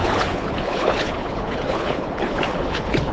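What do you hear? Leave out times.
Rushing river water with wind buffeting the microphone, and scattered light knocks and clicks throughout.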